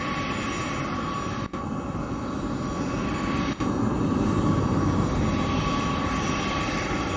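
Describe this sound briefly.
Boeing 737-800's CFM56-7B turbofan engines running on the runway.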